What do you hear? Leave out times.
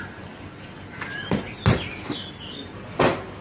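Kicks slapping against a handheld kick pad.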